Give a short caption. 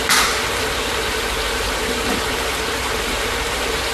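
Pot of oxtails simmering on the stove, a steady bubbling hiss over a faint hum.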